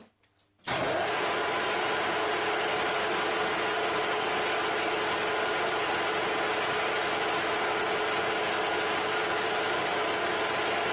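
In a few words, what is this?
lathe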